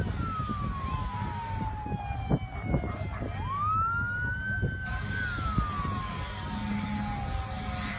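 Emergency vehicle siren wailing in slow cycles: the pitch rises quickly, holds briefly, then falls slowly over about three seconds, starting again about three and a half seconds in. Under it runs a steady low rumble, with a sharp knock about two and a half seconds in.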